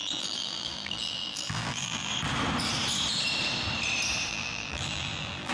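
Basketball game sounds on a hardwood court: sneakers squeaking in short, high squeals and a basketball bouncing, with players' voices faint underneath. The overall sound changes suddenly about one and a half seconds in and again near the end.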